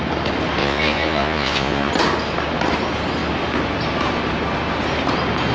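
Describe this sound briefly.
Tennis balls struck by rackets and bouncing on a hard court during a rally.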